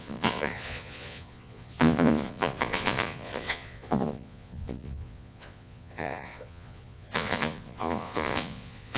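A small wooden classroom chair scraped and knocked about on a hard floor, in several separate bursts of scraping and clattering.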